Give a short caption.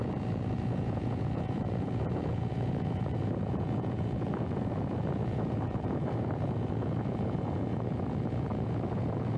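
Steady wind rushing over the microphone, with a faint, even whine underneath from a small RC plane's electric motor and propeller running at constant throttle.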